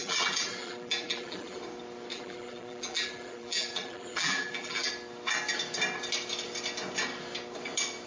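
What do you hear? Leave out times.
Hand ratchet clicking in short spells, with light metal clinks, as quarter-inch bolts are drawn into the QD taper bushing on an aluminum fan hub.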